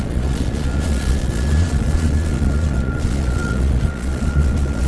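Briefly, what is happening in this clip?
Steady low rumble of a ship's machinery running, with a faint thin whine held above it.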